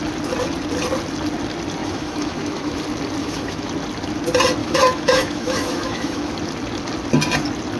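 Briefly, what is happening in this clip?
Chicken heart and gizzard stew simmering in an open pot, with a steady low hum underneath. Scattered sharp clicks and clinks come and go.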